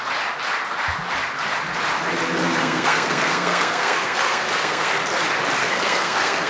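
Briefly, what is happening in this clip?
Audience applauding.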